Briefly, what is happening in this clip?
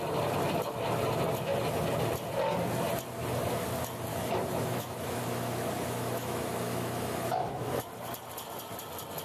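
Grob 4V-24 vertical bandsaw running, a steady mechanical hiss and rattle with scattered clicks and knocks.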